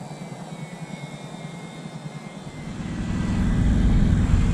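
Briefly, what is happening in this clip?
Distant whine of a UMX Turbo Timber's small brushless electric motor and propeller in flight, a thin tone that wavers slightly in pitch.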